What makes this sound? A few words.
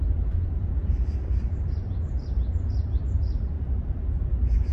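bird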